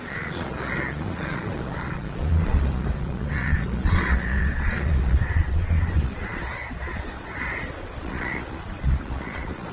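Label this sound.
crow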